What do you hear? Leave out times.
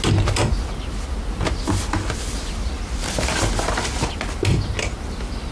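Scattered light knocks and clicks of a low wooden cabinet being opened and rummaged in.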